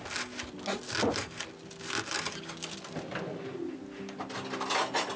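Kitchen sounds of cooking: an egg cracked against a plastic mixing bowl, then a spoon clicking and scraping as filling is spread on dough. Low, steady sustained tones run underneath.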